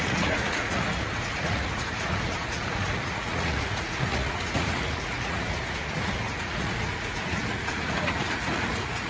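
Agrizone AZ 944 square baler running in a field, picking up straw: a steady, dense clatter and rustle from the pickup and feed mechanism, with a low engine rumble underneath.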